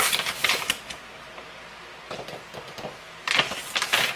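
Crinkling and clicking of a plastic protein-powder pouch and scoop being handled, in two quick bursts: one at the start and one about three seconds in, with a quieter stretch between.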